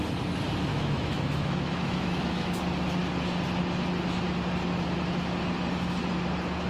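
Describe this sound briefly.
Diesel-electric locomotive engine idling close by: a loud, steady low drone that does not change.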